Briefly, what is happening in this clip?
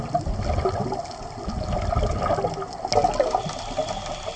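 Underwater sound of scuba divers exhaling through their regulators.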